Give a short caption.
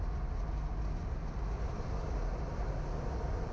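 Steady road and tyre noise of a car driving at freeway speed, heard from inside the cabin: a loud, even low rumble.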